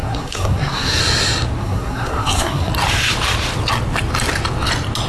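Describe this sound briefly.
Close-miked chewing of a mouthful of fried chicken: wet smacking and crunching mouth sounds with many quick clicks, over a steady low hum.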